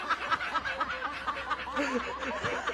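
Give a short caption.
Continuous hearty laughter, several voices overlapping.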